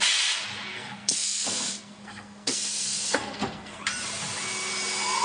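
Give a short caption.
Tormach PCNC 1100 CNC mill's automatic tool changer swapping in a tool.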